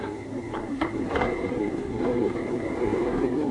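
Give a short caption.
Construction-site machinery running with irregular metallic clanks and knocks over a steady low hum, slowly getting louder.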